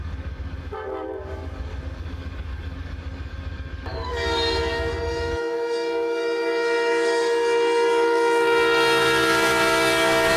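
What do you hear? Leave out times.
Diesel locomotive air horns sounding over train rumble in a string of short cuts.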